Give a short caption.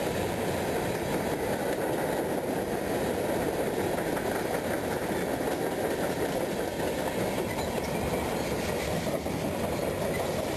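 Freight train passing at close range.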